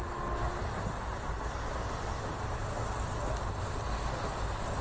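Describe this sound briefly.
ICF passenger coach of a moving express train, heard from its open doorway: a loud, steady rumble of wheels on the track.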